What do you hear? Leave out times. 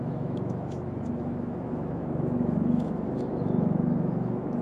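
Steady low rumble of distant engines, with a wavering hum, and a few faint short high clicks over it.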